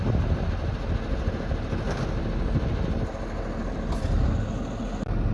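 Fire truck engine running steadily, with a short hiss about four seconds in.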